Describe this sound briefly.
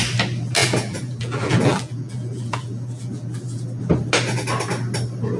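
Several metallic clicks as the action of a Daniel Defense Delta 5 bolt-action rifle is worked.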